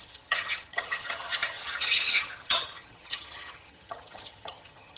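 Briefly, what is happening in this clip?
Metal spoon stirring a thick, wet gram-flour marinade paste in a ceramic bowl.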